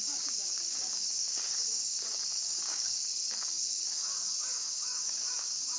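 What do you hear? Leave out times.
Summer cicadas in the forest trees, droning in a loud, steady, high-pitched chorus that does not let up.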